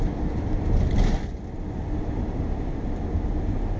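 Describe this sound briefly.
Car driving on a wet road: steady low rumble of tyres and engine.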